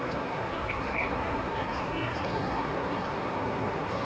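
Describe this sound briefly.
Steady outdoor background noise.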